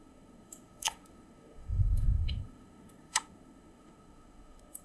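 Computer mouse clicks, a few single sharp clicks spaced out, the clearest about a second in and again past three seconds, with a dull low thump lasting about half a second around two seconds in.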